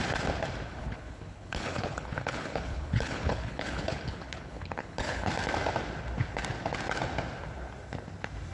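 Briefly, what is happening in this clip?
Fireworks finale: aerial shells bursting one after another in a dense barrage, with many bangs in quick succession.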